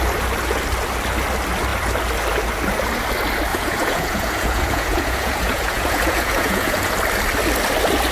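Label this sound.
stream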